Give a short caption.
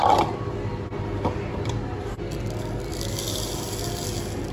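A kitchen knife scraping and cutting ginger on a wooden cutting board, a few short strokes.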